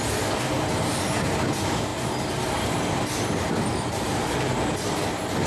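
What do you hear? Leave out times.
Industrial bakery dough-loading lines running: a loud, steady mechanical din of conveyor belts and electric gear motors with a constant hum and small irregular knocks.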